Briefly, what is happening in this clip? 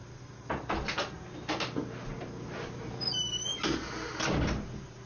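A series of knocks and thumps.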